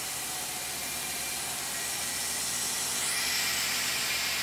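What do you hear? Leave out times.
Dodge Viper 8.3-litre V10 engine running at idle.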